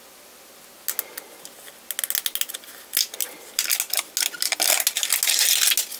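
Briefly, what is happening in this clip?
A plastic surprise capsule being twisted open and its foil packet crinkled by hand.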